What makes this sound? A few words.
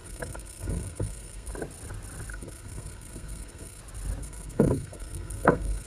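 kayak paddle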